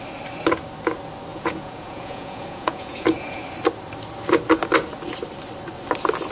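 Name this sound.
screwdriver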